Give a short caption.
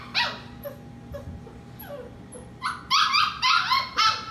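A Labradoodle puppy crying in its crate.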